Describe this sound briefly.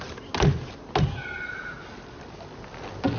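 Mountain bike riding on a low wooden deck: about six dull knocks, irregularly spaced, as the tyres and frame bump on the deck boards, with faint rolling noise between.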